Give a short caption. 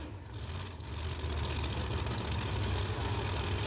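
Drag racing cars' engines running at the starting line.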